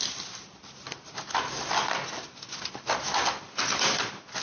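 Plastic felt-tip pens clattering as they are picked up by hand, then cardboard boxes of colour pencils set down on a hard stone floor: a string of light clicks, knocks and rustles, the sharpest about four seconds in.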